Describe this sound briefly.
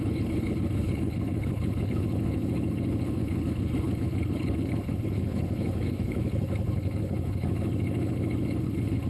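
Motorcycle engine running steadily at low parade speed, a continuous low throb with no revving, picked up by a camera mounted on the bike itself.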